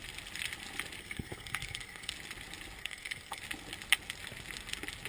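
Underwater reef ambience: a steady crackle of many faint clicks from snapping shrimp, with one sharper click about four seconds in.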